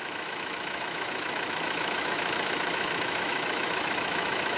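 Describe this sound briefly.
Road vehicle running close by.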